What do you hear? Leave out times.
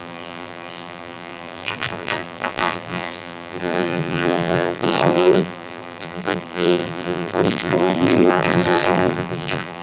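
Plastic LEGO bricks being handled and pressed together: a scatter of sharp clicks and clatter.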